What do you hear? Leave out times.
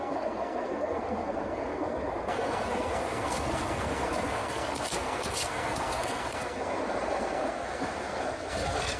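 Rushing stream water, with sharp knocks of a hand pick striking rock.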